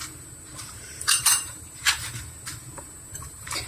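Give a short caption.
Soft rice-flour dough being pressed by hand into the steel cylinder of an idiyappam press.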